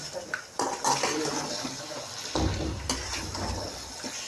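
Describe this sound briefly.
A steel spoon scraping and clinking against a metal kadhai while chicken pieces are stirred and browned (bhuna) in yogurt-spice masala over a high flame, with a light sizzle underneath.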